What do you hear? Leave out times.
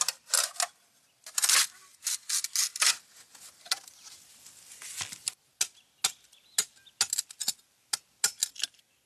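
A heavy knife chopping and splitting green bamboo on a wooden block.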